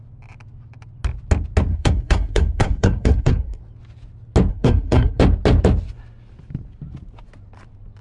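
Claw hammer driving a roofing nail through an eaves support tray: a quick run of about ten strikes at roughly five a second, a short pause, then about seven more.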